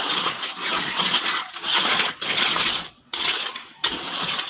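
Trowel scraping across wet concrete as the surface is spread and smoothed, in a series of short strokes about one or two a second.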